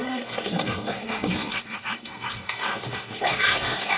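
Dogs playing on a tile floor: quick clicks and scuffles of claws and paws, with short dog vocal sounds.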